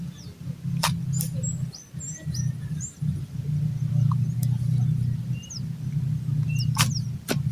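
Handling noise as a tilapia is worked out of a nylon tangle net by hand: a few sharp clicks and rustles over a steady low rumble, with scattered faint high chirps.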